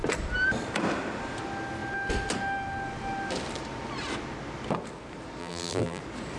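A metal door latch clicks and the door is opened. A steady squeal follows for about two seconds. Then come clunks and handling sounds as a car trunk is searched, with two sharper knocks near the end.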